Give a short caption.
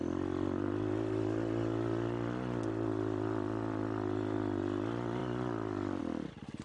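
Enduro dirt bike engine pulling under load up a trail, its pitch rising and dipping with the throttle.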